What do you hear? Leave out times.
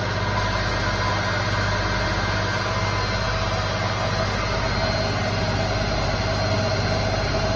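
Tricity Bendix front-loading washing machine in its final spin at about 1000 rpm with an unbalanced load: a steady motor-and-drum hum with a slow, regular throb.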